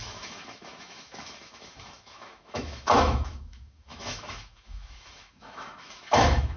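Two sharp bangs against the wooden ceiling framing, one about two and a half seconds in and another about three seconds later, each with a short low ringing tail, with faint rustling between.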